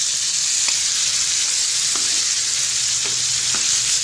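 Hot oil sizzling steadily in a frying pan as yogurt-marinated chicken is scraped in from a bowl and stirred over frying onion, tomato and green chillies, with a few light taps of the spoon.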